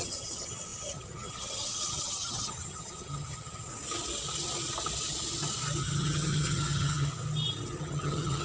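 Soup in a pot sloshing and splashing as a silicone spatula stirs it.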